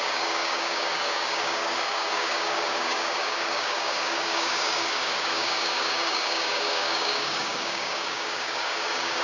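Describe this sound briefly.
ATR 72-600's Pratt & Whitney PW127M turboprop engines and propellers running at low power, heard inside the cockpit.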